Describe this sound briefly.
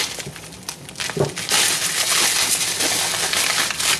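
Bubble-wrap packaging crinkling and crackling as it is cut with scissors and pulled apart by hand, with many small sharp clicks and a plastic bag rustling.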